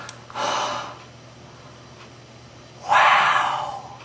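A man gasping twice in shock, breathy and unvoiced: a short gasp about half a second in, then a longer, louder one about three seconds in.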